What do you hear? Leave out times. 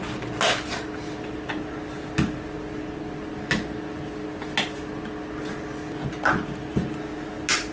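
Scattered sharp plastic clicks and taps as a phone case is pressed and snapped onto an iPhone 14 Pro, about ten in all.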